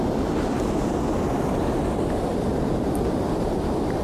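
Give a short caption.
Steady wind noise buffeting the microphone over water lapping against a small fishing boat's hull.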